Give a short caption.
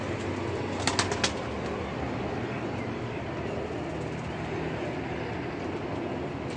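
Domestic pigeons cooing in their loft, a steady low murmur. A few sharp clicks stand out.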